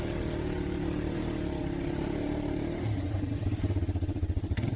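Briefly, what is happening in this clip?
ATV engine running and revving as the four-wheeler works through deep mud, the engine note rising and falling repeatedly with the throttle.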